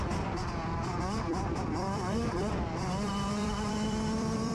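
Kawasaki KX85 two-stroke single-cylinder dirt bike engine running hard, its pitch dipping and climbing between about one and three seconds in, then holding steady at high revs. Heavy wind rumble on the helmet microphone.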